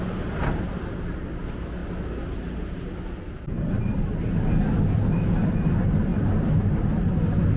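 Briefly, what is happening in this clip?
An LRT-1 light rail train pulls into an elevated station with a steady heavy rumble of wheels on rail.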